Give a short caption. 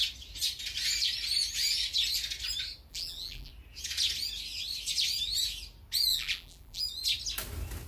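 Several small songbirds chirping and twittering in bursts.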